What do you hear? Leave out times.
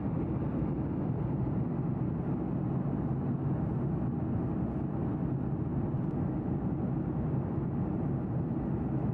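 Steady cabin noise of a jet airliner in cruise flight, the deep, even rush of engines and airflow heard from a passenger seat.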